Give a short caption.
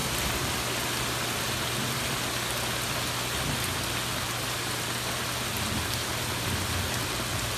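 Heavy rain falling steadily on a yard and wooden deck during a severe thunderstorm.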